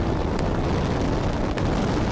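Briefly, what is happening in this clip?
KTM RC 200 single-cylinder motorcycle ridden at speed: heavy wind rushing over the helmet-mounted microphone, with the engine's drone faintly underneath.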